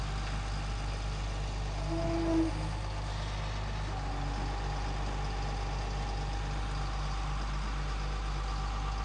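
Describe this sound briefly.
Flatbed tow truck's engine running steadily while its winch pulls a pickup up the tilted bed.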